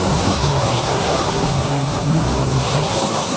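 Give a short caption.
Wind buffeting the microphone over rushing, choppy water.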